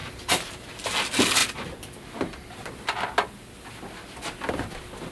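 A few soft, scattered knocks and rustling noises about a second apart, with a brief hiss about a second in, in a quiet small room.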